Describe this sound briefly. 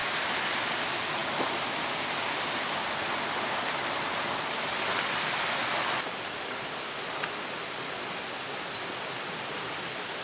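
Steady rushing water of a small waterfall and gorge stream.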